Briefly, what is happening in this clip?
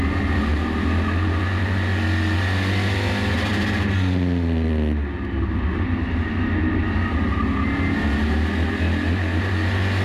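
Race truck engine heard from the onboard camera, under racing load. The revs climb on each straightaway.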